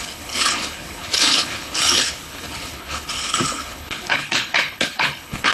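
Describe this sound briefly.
Bamboo stakes being knocked into the ground.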